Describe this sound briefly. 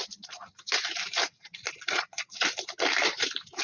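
Plastic wrapping being handled, crinkling and tearing in irregular bursts.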